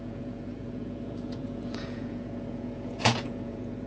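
Steady hum of a Tektronix TM5006 mainframe's noisy cooling fan. A few faint clicks, then one sharp click about three seconds in, as a test lead's banana plug is pushed into a power-supply output jack.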